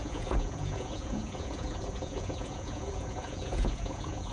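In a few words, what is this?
knife chopping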